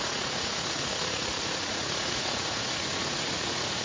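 Cordless impact wrench hammering steadily as it tightens the lower strut bolt through a 21 mm socket.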